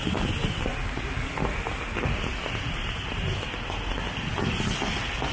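Steady heavy rain falling on the street and pavement, with scattered sharp drips and splashes close by.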